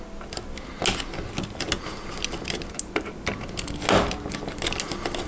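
Small flathead screwdriver working the terminal screws on a thermostat base, making scattered sharp clicks and faint ticks of metal on metal and plastic as the screws are loosened; the loudest click comes about four seconds in.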